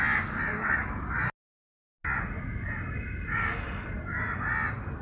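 Crows cawing over and over, several caws a second, broken by a brief gap of total silence about one and a half seconds in.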